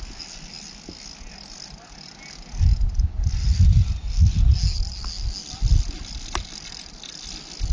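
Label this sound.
wind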